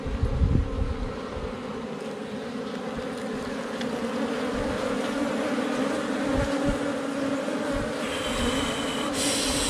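Honeybees buzzing steadily, a disturbed colony swarming as its comb is pulled out of the underground nest; the buzz grows a little louder. Low thumps about half a second in and a brief scratchy hiss near the end.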